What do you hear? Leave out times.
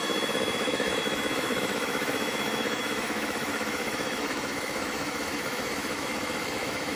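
A few light clicks.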